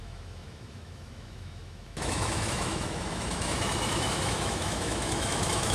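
Low, quiet rumble of a distant train, then, from about one and a half seconds in, the much louder running of a Class 37 diesel locomotive's English Electric V12 engine as it comes into the platform.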